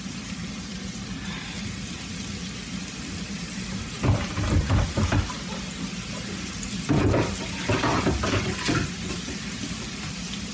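Sliced white onions frying in oil in a nonstick pan, a steady soft sizzle. A few brief knocks or clatters come around the middle and again a little later.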